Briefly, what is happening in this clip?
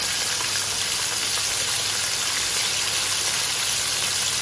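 Chicken wings dusted in corn flour frying in hot oil in a wok: a steady sizzle.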